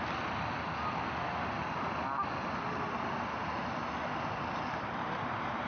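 Steady outdoor background noise with a single short bird call, a brief wavering cry, about two seconds in.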